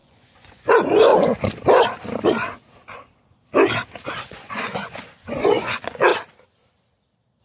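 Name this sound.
dog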